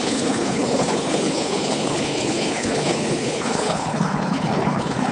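Wood-Mizer LX55 portable sawmill's engine running steadily. About three and a half seconds in, the high hiss falls away and the engine settles into a lower, steadier note.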